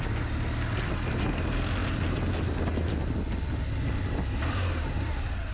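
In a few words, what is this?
motorcycle engine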